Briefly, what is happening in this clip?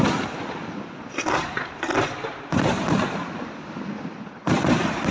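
Aerial firework shells bursting in a professional display.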